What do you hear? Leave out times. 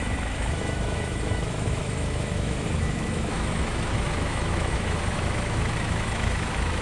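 Twin-engine Airbus helicopter running on the ground with its main rotor turning: a steady high turbine whine over the rotor's low, pulsing thrum.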